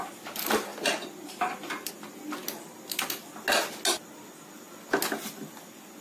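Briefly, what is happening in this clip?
Irregular metallic clinks and knocks of a socket wrench and sockets worked against the bolts and metal underside of a scooter engine.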